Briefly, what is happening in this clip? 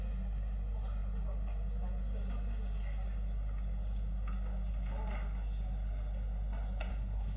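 Steady low hum with faint room noise and a few small clicks; no speech.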